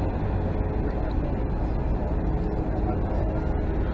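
Steady low outdoor rumble with an even hiss over it, no single event standing out.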